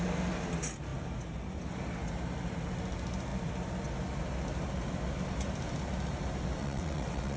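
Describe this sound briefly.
1936 Chrysler C8's straight-eight engine pulling the car up through the gears.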